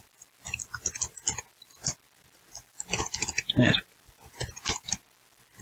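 Computer keyboard keys clicking irregularly as code is typed, with one louder knock about three and a half seconds in.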